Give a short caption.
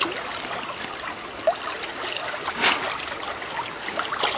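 River current flowing along a grassy bank.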